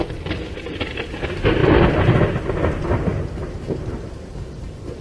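Thunder from a close lightning strike about 400 m away. A deep rumble swells to its loudest about two seconds in, then rolls on and slowly fades.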